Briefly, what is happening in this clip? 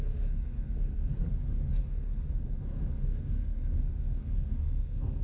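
Passenger train running: a steady low rumble with scattered sharp clacks.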